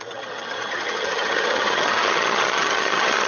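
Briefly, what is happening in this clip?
A machine running steadily, with a faint high whine held throughout.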